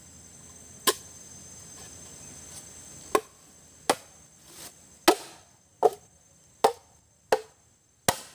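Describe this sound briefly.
Wood being chopped with a blade: single sharp blows at irregular intervals.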